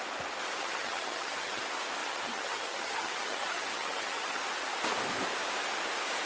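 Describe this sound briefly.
Steady rush of a mountain stream, with small waterfalls cascading into rock pools.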